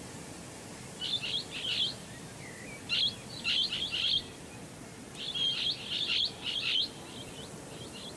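Blue-headed parrots (Pionus menstruus) calling: three bursts of short, high-pitched chirps, with a few fainter ones trailing off near the end.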